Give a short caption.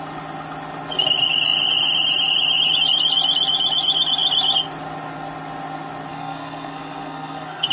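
A carbide insert on a mini lathe squeals as it cuts hardened tool steel, over the steady hum of the lathe.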